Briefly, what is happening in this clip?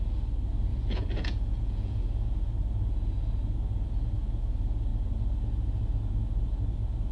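A steady, loud low rumble runs throughout, with a few brief faint clicks.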